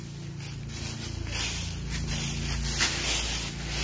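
Dry fallen leaves rustling and crunching in a few irregular surges, loudest between about one and a half and three seconds in.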